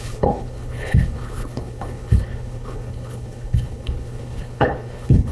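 Wooden rolling pin rolling pie dough on a floured counter: soft rubbing strokes broken by about six dull knocks, the loudest two near the end.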